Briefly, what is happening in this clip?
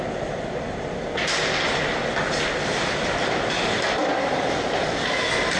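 Ice hockey play.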